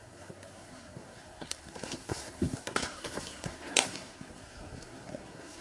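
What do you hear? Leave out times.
Cricket net session: several sharp knocks of leather cricket balls striking bats and netting.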